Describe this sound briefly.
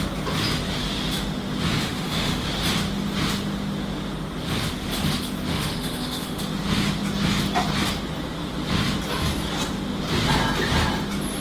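Garment workshop machinery: a steady mechanical hum that fades out and returns a few times, over a background of noise with scattered clicks and clatter.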